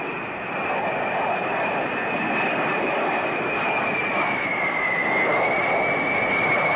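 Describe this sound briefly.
Jet engines of a low-flying B-52 bomber: a steady rushing roar with a high whine on top.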